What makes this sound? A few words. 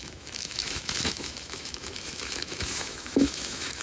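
plastic wrap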